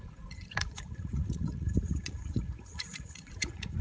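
Wet squelching and dribbling of water and mud as hands work a cast net and pick fish from shallow mud, with a few scattered small clicks.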